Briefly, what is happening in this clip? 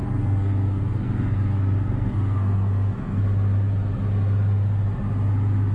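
Straight-piped Massey Ferguson 6180 diesel engine running steadily at working revs while mowing, a constant low drone.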